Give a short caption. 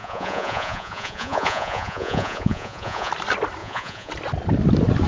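Water splashing and dripping as a fine-mesh net full of fish, mud and water hyacinth is lifted and worked in shallow water, with water streaming through the mesh and clumps of weed pulled out dripping.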